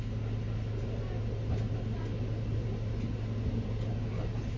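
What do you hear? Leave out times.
Diesel railcar running with a steady low engine drone.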